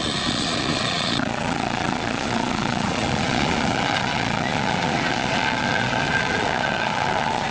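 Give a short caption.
Eurocopter EC135 trauma helicopter running at take-off power and lifting off: a steady rotor and turbine sound with a high whine.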